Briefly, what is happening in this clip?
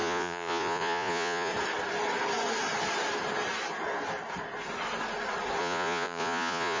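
A steady machine hum with a low drone.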